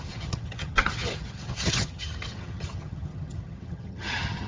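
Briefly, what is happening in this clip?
A paper banknote being handled and folded by hand: a string of crisp crinkles, rustles and small clicks.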